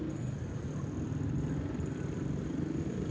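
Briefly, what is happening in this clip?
Street traffic noise: motor vehicles running past.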